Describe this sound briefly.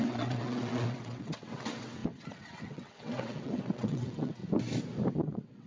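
Power lines arcing in a storm.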